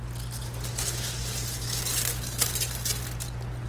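Wet clay oil-dry granules and antifreeze sliding out of a tipped glass jar onto a steel tabletop, a faint granular pattering with a couple of light clicks.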